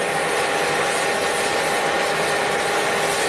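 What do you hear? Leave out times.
Steady hiss of a spice-and-water masala simmering in a non-stick pan, over the constant hum of an induction cooktop made of a few steady tones.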